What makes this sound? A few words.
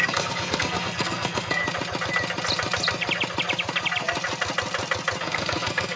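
tractor engine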